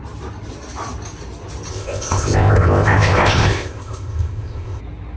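Two young Kangal dogs play-fighting and panting, with a louder, rough stretch of about a second and a half, some two seconds in, as they tussle mouth to neck.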